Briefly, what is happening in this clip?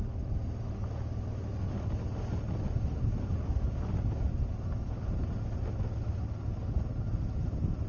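Motorcycle running steadily at riding speed, its low engine rumble mixed with wind noise on the camera microphone.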